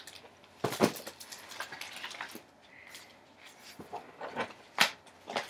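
Handling noises: a series of sharp knocks and clicks with rustling between them, the loudest about half a second in and again near the end.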